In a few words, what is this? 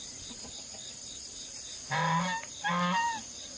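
goose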